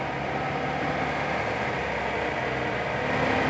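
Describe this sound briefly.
Komatsu PC120-5 hydraulic excavator's diesel engine running steadily under load as the machine swings and dumps a bucket of sand.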